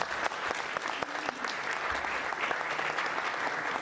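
Audience applauding, a dense, steady clapping by many hands.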